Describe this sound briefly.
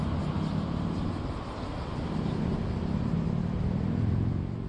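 Car on the move, heard from an on-board dash camera: a steady low rumble of engine and tyre road noise.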